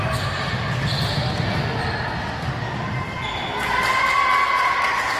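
Basketball game sounds in a gymnasium: a ball bouncing and short knocks and sneaker sounds on the court over a steady hall rumble, with voices calling out, one drawn-out call about four seconds in.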